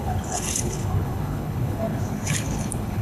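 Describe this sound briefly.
Dry leaf litter crunching in four short crackles.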